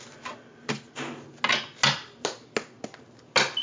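A deck of fortune-telling cards being shuffled by hand: a string of sharp, irregular card slaps and clicks, loudest about two seconds in and again near the end.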